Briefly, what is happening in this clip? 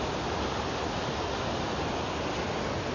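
Waterfall rushing over stepped rock ledges: a loud, steady wash of water noise.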